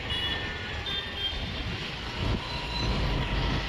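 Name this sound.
truck traffic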